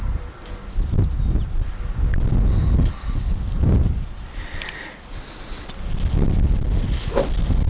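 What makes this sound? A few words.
wind noise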